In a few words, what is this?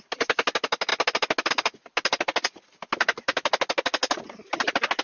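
screwdriver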